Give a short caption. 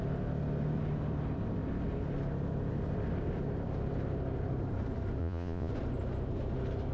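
Side-by-side off-road vehicle (UTV) engine running under way on a rough dirt trail, heard from inside the open cab. The engine pitch rises and falls with the throttle, mixed with scattered rattles and knocks from the chassis.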